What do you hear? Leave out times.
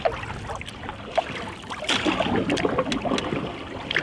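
Canoe paddle strokes in calm lake water: the blade dipping and pulling, water trickling and dripping off it, and small splashes and lapping along the hull.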